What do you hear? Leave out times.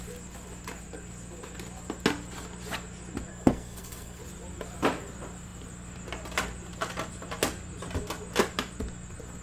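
Scattered clicks and taps of a cardboard product box and a metal card tin being handled on a table, over a steady electrical hum.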